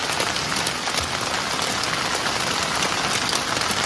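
Heavy rain falling on a tent: a dense, steady hiss of rain with sharp individual drop hits throughout.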